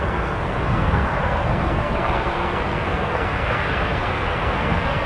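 Airbus A320's jet engines running steadily as the airliner rolls slowly along the runway, a continuous even engine noise with no sudden changes.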